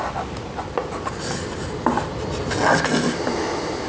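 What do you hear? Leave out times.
Thin CA hinge strips being pushed and slid into slots cut in a balsa control surface, with fingers handling the wood.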